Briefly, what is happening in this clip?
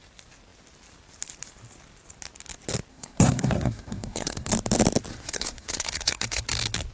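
White hook-and-loop (Velcro) straps being pulled apart and untangled by hand. They rip in short scratchy strokes that come in quick runs with pauses between.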